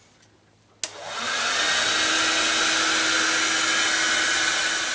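Electric hair dryer switched on with a click about a second in, quickly building to a loud steady blowing rush with a steady hum underneath.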